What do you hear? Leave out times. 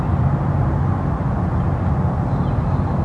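Distant birds chirping outside, heard through an open window screen as a few faint, brief high chirps over a steady low background rumble.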